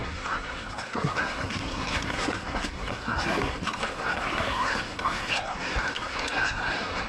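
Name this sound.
geese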